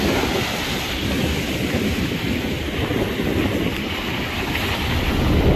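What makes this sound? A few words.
wind and surf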